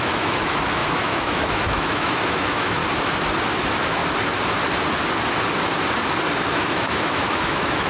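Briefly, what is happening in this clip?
Shallow stream rushing over rocks: a steady, even rush of water.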